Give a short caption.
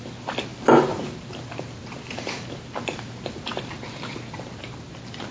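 Someone chewing food at the table: faint, irregular mouth clicks.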